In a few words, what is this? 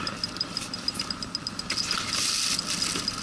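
fishing reel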